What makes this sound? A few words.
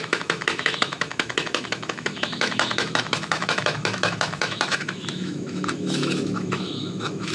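cardboard box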